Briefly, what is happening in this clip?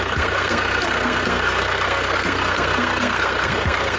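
Tractor engine running steadily at idle, with a regular light ticking over its hum.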